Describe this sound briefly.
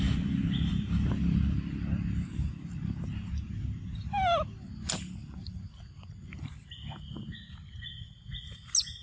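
Short, high squeaks and calls from a group of macaques.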